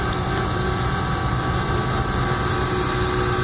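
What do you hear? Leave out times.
Solid carbide end mill milling 4140 steel in a CNC machining center: a steady high cutting whine and hiss over the hum of the spindle, unbroken throughout.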